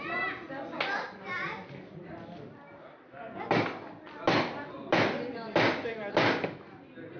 Hosingen, Luxemburg - Hosingen, nature park house, summer fair, forging stand
Auf dem Sommer-Familienfest des Naturpark Hauses an einem Schmiedestand. Der Klang des Metallhämmerns und diversen Stimmen.
At the summer family fair of the nature park house inmside a blacksmith tent The sound of forging small metal plates and several voices.